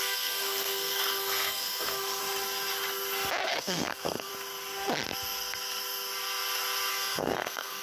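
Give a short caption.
Sfena artificial horizon's gyro running on a 115 V 400 Hz supply: a steady electric hum and whine with a strong 400 Hz tone and several higher tones, the 400 Hz tone swelling and fading.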